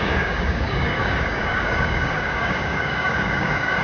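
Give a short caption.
Freight train of container wagons rolling past at speed: a steady rumble of wheels on rail with a high, steady wheel squeal over it.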